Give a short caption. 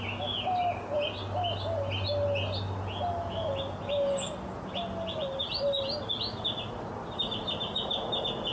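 Northern mockingbird singing: a long run of varied high phrases, each repeated a few times before it switches to a new one.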